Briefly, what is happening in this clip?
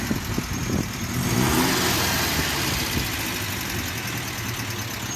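1969 Alfa Romeo Giulia Super 1.6's twin-cam four-cylinder engine idling steadily, with a couple of brief rises in revs. A few sharp clicks come on top.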